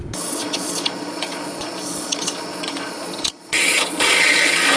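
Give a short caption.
Handheld angle grinder working sheet steel in repeated short passes.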